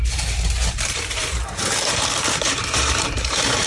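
Thin paper being handled, rustling and crinkling, growing louder near the end.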